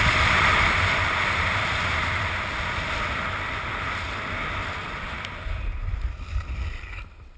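Skis sliding and scraping over packed snow with wind rushing across the camera's microphone during a downhill run, a steady hiss over a low buffeting rumble. It fades as the skier slows and drops off suddenly near the end when they stop.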